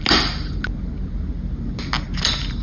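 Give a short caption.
Handling of small cardboard makeup boxes and plastic blush sticks.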